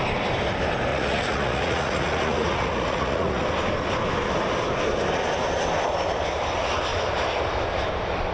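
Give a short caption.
Jet airliner engines running as the plane passes close by: a loud, steady rush with a faint, slowly shifting pitch.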